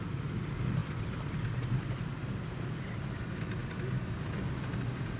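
Truck engine and road noise heard from inside the cab while driving, a steady low hum with no change in pace.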